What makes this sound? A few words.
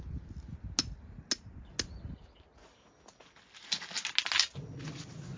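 taps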